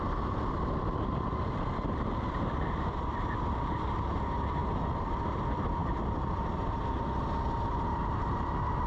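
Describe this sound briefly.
Racing go-kart engine running hard, heard from on board the kart: a steady high engine whine that wavers slightly in pitch as the throttle changes, over a dense low rumble.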